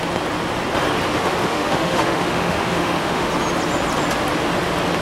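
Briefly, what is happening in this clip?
River rapids rushing steadily, an even hiss of white water.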